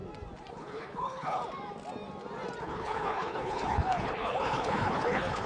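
Racegoers' voices shouting and calling out over each other as the horses gallop toward the finish, growing louder through the stretch.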